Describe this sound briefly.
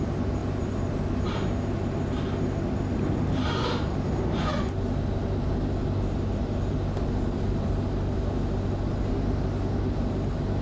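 Steady low rumble and hum of an electric suburban train running between stations, heard from inside the carriage.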